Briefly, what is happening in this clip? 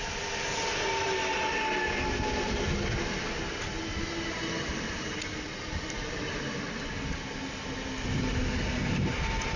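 Koleje Dolnośląskie electric multiple unit 48WEc-039 moving past on the rail line, with rumble of wheels on track under an electric traction-motor whine that slides in pitch.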